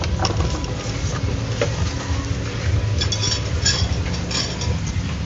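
Light handling noises on a wooden workbench: a few faint clicks and taps of small tools and parts being moved, over a steady low hum.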